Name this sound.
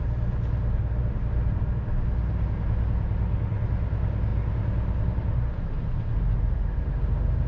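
truck engine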